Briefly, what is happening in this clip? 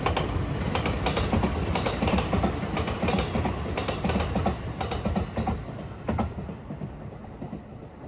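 JR West 227 series electric train passing close by, with a clatter of wheels over the rail joints.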